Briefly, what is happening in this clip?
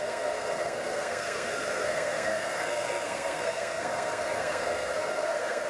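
Handheld hair dryer running steadily, blowing on short hair.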